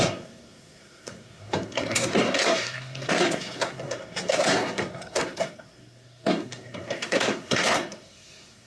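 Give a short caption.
A run of irregular knocks and clatter from hard objects being handled, moved and set down.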